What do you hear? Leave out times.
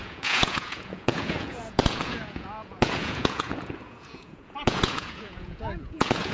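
Fireworks going off in a dense, irregular volley of bangs and crackles, some close and sharp, others more distant.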